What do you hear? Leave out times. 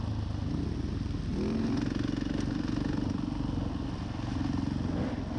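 KTM dirt bike engine running close to the microphone as the bike rides along.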